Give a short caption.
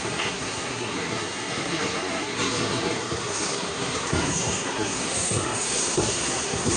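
New York City subway train heard from inside the moving car.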